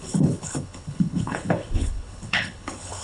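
Scattered light plastic clicks and knocks as the air filter housing cover is seated by hand over a new filter. Right at the start there is a brief voice-like sound.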